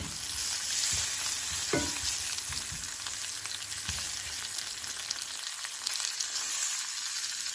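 Sliced button mushrooms and kale sizzling in olive oil in a frying pan, a steady hiss. A wooden spatula knocks against the pan a few times as the mushrooms are tossed.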